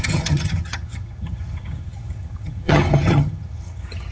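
Plastic LED headlight housing handled and moved across a wooden workboard, with faint scraping and then one sharp knock about three seconds in as it is set down, over a low steady hum.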